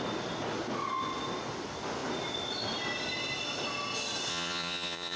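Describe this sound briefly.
R62A New York City subway train braking into a station: a steady rumble of steel wheels on rail.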